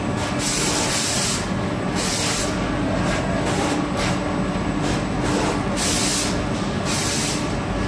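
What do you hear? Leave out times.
Foltex AT230 airline blanket folder running: a steady machine hum with a fixed low tone, broken again and again at irregular intervals by short hisses of air.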